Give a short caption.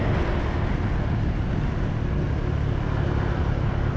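Motorcycle engine running at a steady riding speed over a constant rushing noise.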